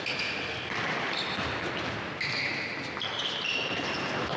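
Futsal being played on a gymnasium's wooden floor: sneakers squeak in short high bursts, and the ball is struck twice, about a second in and again about two and a half seconds in. It all echoes in the large hall.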